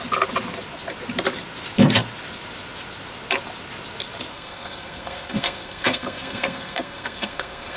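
Scattered light clicks and knocks of small metal parts being handled on an electric motor's terminal box, with a sharper knock about one and a half seconds in.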